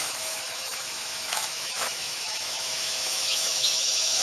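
Insects droning in a high, steady hiss that grows louder, with a few short knocks and scrapes as the old equipment pad is lifted and tipped up out of the dirt.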